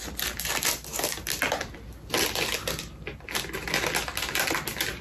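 Plastic wrapper of a Pocky snack packet crinkling and crackling in irregular bursts as it is opened and handled.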